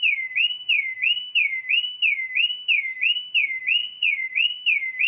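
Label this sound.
car alarm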